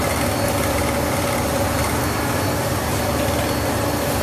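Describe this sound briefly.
Steady droning hum of kitchen machinery.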